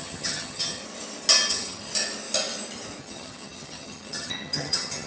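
Wire whisk stirring a hot caramel in a stainless steel saucepan, its wires scraping and clinking irregularly against the pan's sides and base, with a few louder clinks.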